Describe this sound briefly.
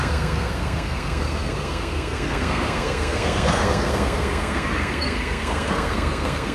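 Road traffic noise.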